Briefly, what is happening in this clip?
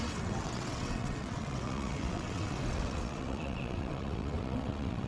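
Steady rush of wind across an action-camera microphone, with road rumble, while riding an electric scooter at speed.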